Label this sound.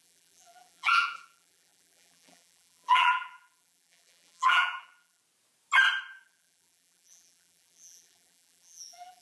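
dog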